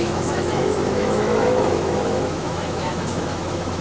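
A double-decker bus's engine and drivetrain, heard from the upper deck, humming steadily as the bus drives along. A whine rises in pitch over the first two seconds as the bus gathers speed, then eases off.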